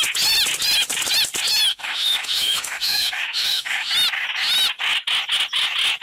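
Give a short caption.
Red-whiskered bulbuls calling in a dense, rapid stream of harsh, overlapping notes: the agitated calling of bulbuls fighting.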